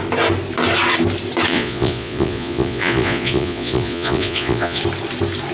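Sliced onion frying in hot oil in an iron kadai: a steady sizzle, with a few sharp scrapes as it is stirred, about a half, one and a half and three seconds in.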